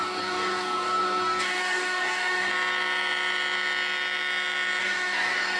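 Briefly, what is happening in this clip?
Router in a router table running at speed, its bit cutting a wooden leg blank fed along the fence.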